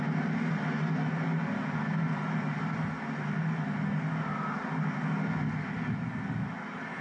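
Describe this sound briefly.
A Thames Turbo diesel multiple unit running past on the far track.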